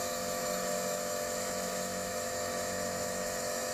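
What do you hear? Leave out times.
Electric hydraulic pump motor of a Crown RR 5700-series reach truck starting up with a whine as the mast lifts the forks high for height calibration.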